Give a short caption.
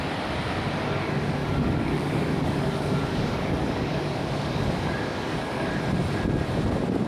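Jet airliner engines running at taxi power.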